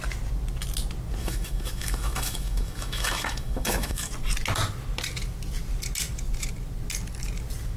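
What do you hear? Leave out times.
Scissors cutting through a paper sticker sheet in short, irregular snips, with paper rustling as the pieces are handled.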